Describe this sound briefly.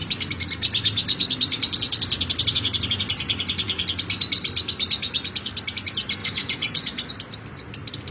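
Fischer's lovebird giving its long 'ngekek' chatter: a fast, unbroken stream of high chirps.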